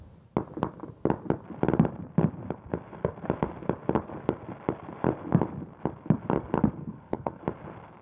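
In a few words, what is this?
fireworks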